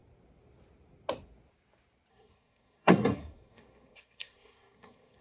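A sharp knock, then about a second and a half later a louder, heavier thump that dies away briefly, followed by a few light clicks and knocks.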